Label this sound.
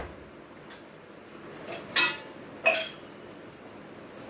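kitchen cabinet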